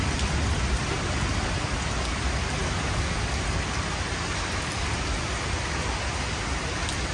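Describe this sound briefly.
Steady rain falling on wet paving and puddles, with a low rumble underneath.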